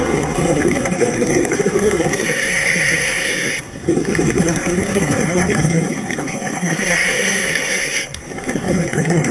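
Scuba diver breathing through a regulator, heard underwater through a camera's dive housing. Two hissing inhalations come about two and six and a half seconds in, each followed by a bubbling rush of exhaled air.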